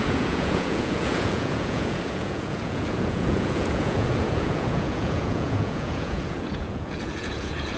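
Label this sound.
ocean surf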